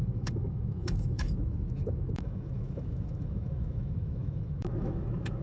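Moving car heard from inside the cabin: a steady low road and engine rumble, with a few faint light clicks.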